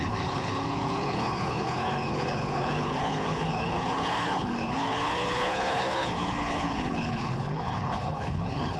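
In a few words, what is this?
race car engine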